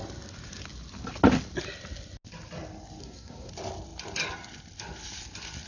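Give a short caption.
Smoked herring sizzling over a charcoal fire on a metal grill grate.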